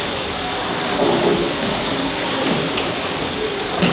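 Near-quiet room tone with a few faint, indistinct voices.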